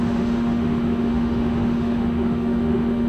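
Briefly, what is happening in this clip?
Road traffic at an intersection.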